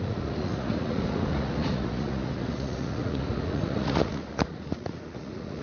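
NJ Transit double-deck passenger coaches rolling past along the platform, a steady rumble of wheels on rail with two sharp clicks about two-thirds through, getting louder again near the end.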